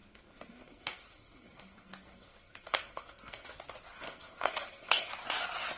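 Cardboard earphone box and its plastic tray being handled and opened: scattered crinkles and sharp clicks, busier and louder in the last couple of seconds as the earphones are drawn out.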